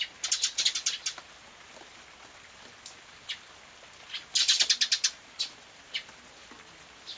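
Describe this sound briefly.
Eurasian tree sparrows chirping on and off, with several bursts of fast chattering calls that are the loudest sounds, over a steady faint hiss of rain.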